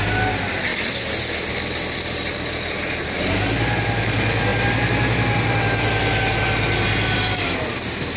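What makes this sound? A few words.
engine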